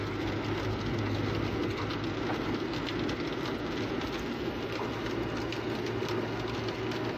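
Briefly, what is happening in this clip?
Rain falling on a car's roof and windscreen, heard from inside the cabin as a steady patter, over the low steady drone of the car driving on a wet road.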